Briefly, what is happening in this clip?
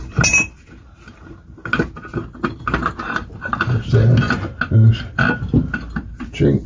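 Metal parts of a Land Rover Series transfer box clinking and knocking as the front output housing and its spring-loaded selector rod are worked off the casing by hand.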